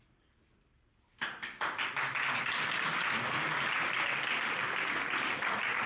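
Audience applauding: quiet at first, then clapping starts suddenly about a second in and carries on steadily.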